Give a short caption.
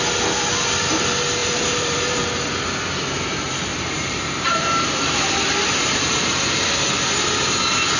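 Wood-Mizer LT300 band sawmill cutting through a walnut burl: a steady, even hiss of the blade in the wood, with a few faint knocks.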